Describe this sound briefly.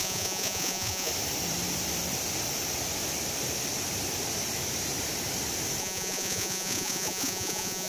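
Clear mountain stream running over rocks and small rapids in a steady rush of water, with cicadas droning steadily and high-pitched over it.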